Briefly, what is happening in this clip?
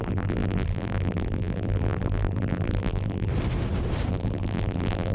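Dirt bike engine running at speed, largely buried under a loud, steady rumble of wind buffeting the on-board camera's microphone.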